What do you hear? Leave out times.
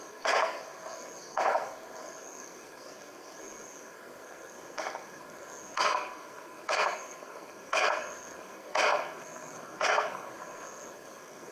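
Felling wedges being driven into the cut of a standing tree with hammer blows.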